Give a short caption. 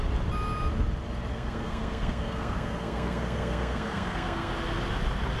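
A dump truck's reversing alarm beeping steadily over its diesel engine running.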